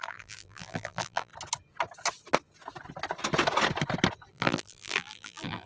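Irregular clicks, knocks and light rattles of a Toshiba washing machine's plastic control panel and timer units being handled and worked with a screwdriver, during disassembly to remove the timer.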